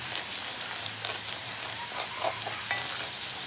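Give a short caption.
Chopped garlic sizzling faintly in hot oil in a wok, with scattered small crackles and the light scrape of a slotted spatula stirring it.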